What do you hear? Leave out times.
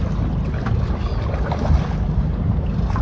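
Steady low rumble of wind and water around a small boat at sea.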